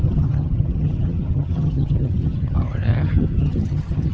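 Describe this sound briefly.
Wind buffeting the phone's microphone at open water, a gusting low rumble.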